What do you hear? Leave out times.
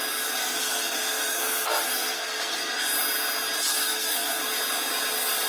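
Wood lathe running steadily with a motor whine while a cloth with sanding paste is rubbed against the spinning wooden bowl, giving a soft hiss.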